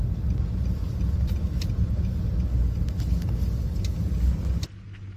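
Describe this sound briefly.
Car driving on a bumpy, wet road, heard from inside the cabin: a steady low rumble of road and engine noise with scattered knocks and rattles.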